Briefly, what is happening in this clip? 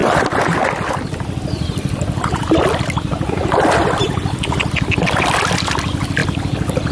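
Hooked catfish thrashing in shallow river water.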